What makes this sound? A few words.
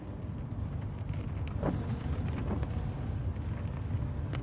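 vehicle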